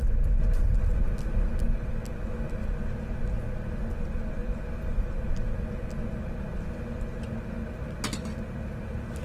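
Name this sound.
wind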